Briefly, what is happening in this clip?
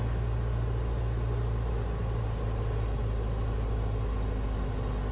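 Light aircraft's single piston engine and propeller droning steadily, heard inside the cabin on final approach.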